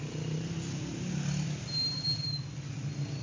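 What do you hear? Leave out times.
City street traffic.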